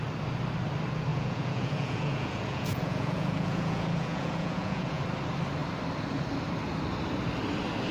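Steady engine drone of construction-site machinery, with one short sharp click about two and a half seconds in.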